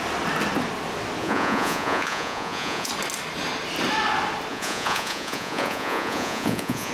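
Hard plastic body of a children's electric ride-on dune buggy knocking and scraping on a hard stone floor as it is handled and tipped onto its side, with several sharp knocks spread through.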